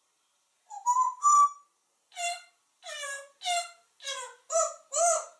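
An African grey parrot making short whistled calls. First comes a rising call about a second in, then about six short calls, each falling in pitch, at roughly two a second over the last three seconds.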